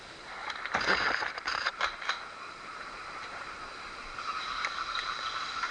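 Airsoft gunfire: a quick run of several sharp shots between about one and two and a half seconds in, over a faint steady hum.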